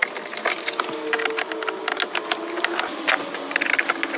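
Irregular small clicks and taps of a screwdriver working out the screws of a dashboard's plastic instrument-cluster surround, metal ticking against trim.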